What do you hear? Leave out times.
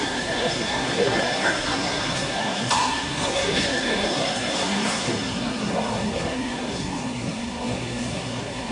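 Gym room sound: a steady machine hum and a high whine, with voices talking in the background.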